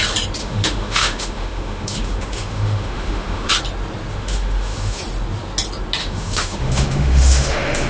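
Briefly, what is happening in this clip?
Eating sounds: forks clicking and scraping against a metal tray and a plate as chowmein noodles and wet chatpate are picked up and chewed, with many small irregular clicks.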